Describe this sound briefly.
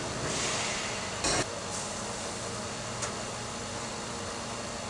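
Metal clanking and banging in a sheet-metal shop.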